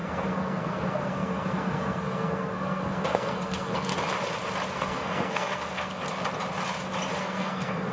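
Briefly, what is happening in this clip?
Large tracked demolition excavator's diesel engine running steadily.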